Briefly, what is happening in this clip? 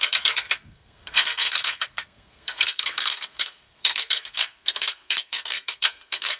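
A pair of deer antlers rattled together by hand: irregular bursts of rapid clacking and grinding of tines, mimicking two bucks sparring and clashing heads.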